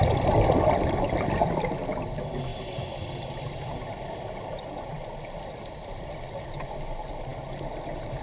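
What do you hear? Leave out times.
Scuba regulator exhaust bubbles from the camera-holding diver's own breathing, heard underwater.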